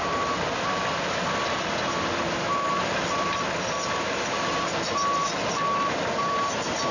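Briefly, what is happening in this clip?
Case 650M WT crawler dozer's diesel engine running steadily as it works.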